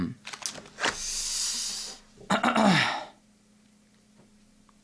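A man's wordless vocal sounds close to the microphone: a short grunt falling in pitch, a long breathy hiss, then a second falling groan about two and a half seconds in.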